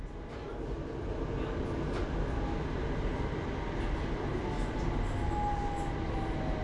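Utsunomiya Light Line tram running, heard from inside the car, a steady rumble as it slows into a stop. A whine falls in pitch from about four and a half seconds in.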